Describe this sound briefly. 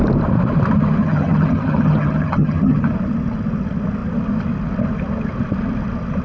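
Underwater pool sound through a submerged camera: a steady, muffled low rush of water and bubbles churned up by swimmers' fins, with scattered faint clicks.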